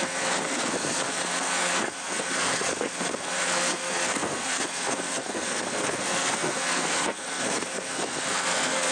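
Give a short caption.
Strong wind buffeting the microphone over rushing water and wake, with a steady engine drone from a motorboat under way.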